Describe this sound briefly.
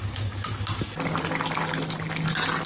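Steel spoon stirring and scraping pork curry in a steel kadai, with repeated clinks of metal on the pan over the faint sizzle of the simmering gravy.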